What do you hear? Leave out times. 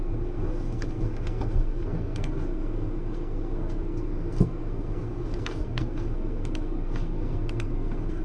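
Typing on a computer keyboard: irregular, scattered keystrokes and clicks over a steady low room hum.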